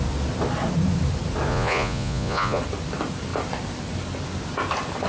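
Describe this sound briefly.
A few faint clicks and taps of hands handling a small item and its packaging, spaced out.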